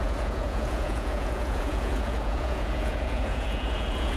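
Boat engine running, a steady low throbbing rumble with a wash of noise over it.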